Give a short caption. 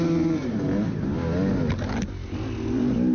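Off-road dirt bike engine, heard from the rider's own bike.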